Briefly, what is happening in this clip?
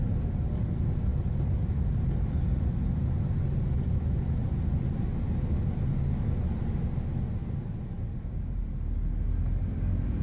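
Scania K280UB bus with a ZF automatic gearbox running under way: a steady, loud engine drone with light rattles.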